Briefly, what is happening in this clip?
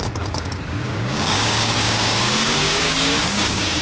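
Drag race car engine running rough and loud with bursts of crackle.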